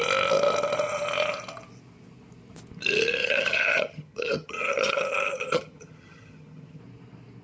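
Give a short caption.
A man belching over and over.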